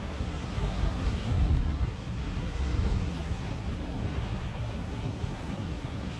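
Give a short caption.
Heavy ocean surf crashing against lava-rock sea cliffs, a steady wash of breaking water.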